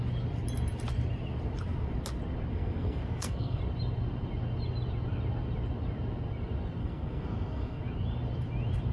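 Outdoor ambience: a steady low rumble, with a few sharp clicks and faint bird chirps near the end.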